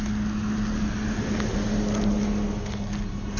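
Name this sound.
vehicle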